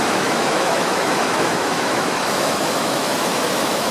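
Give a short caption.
Loud, steady rush of water pouring over Huangguoshu Waterfall and the stepped cascades of the Baishui River below it.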